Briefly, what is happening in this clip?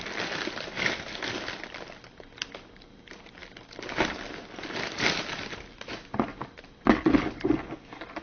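LEGO bricks being taken apart by hand. A few sharp plastic clicks come first.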